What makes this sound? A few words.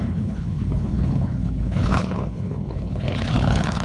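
car engine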